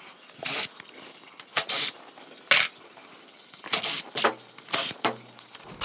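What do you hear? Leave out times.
Cordless driver spinning out the oil-pan bolts of a 68RFE automatic transmission in many short trigger bursts.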